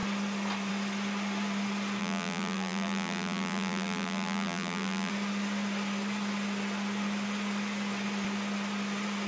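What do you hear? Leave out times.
Electric countertop blender running steadily, beating eggs and sugar for cake batter: a constant, even motor hum.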